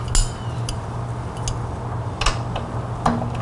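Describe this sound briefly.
Hand tools clicking and clinking on a motorcycle's rear axle nut: a socket ratchet and a combination wrench held on either side of the nut. A handful of separate sharp metal clicks.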